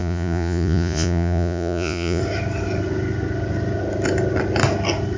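Tailor's sewing machine running slowly while embroidering, its needle mechanism clicking steadily with a few sharper clicks. The sound cuts off suddenly near the end.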